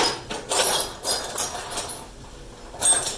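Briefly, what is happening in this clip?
Rummaging through metal tools and parts on a workbench while hunting for a pick.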